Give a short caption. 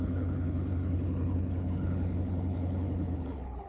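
Jeep Grand Cherokee engine running under load at steady raised revs as the stuck car works its way through deep mud.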